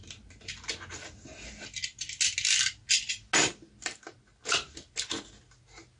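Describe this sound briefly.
Cardboard box being handled and opened: rubbing and tearing of cardboard and tape as the flaps are pulled open, with scattered taps and knocks.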